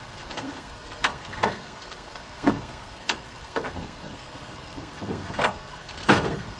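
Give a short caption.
Irregular metallic knocks and clanks from the sheet metal of an old pickup truck's cab and door being worked on by hand, about a dozen in all.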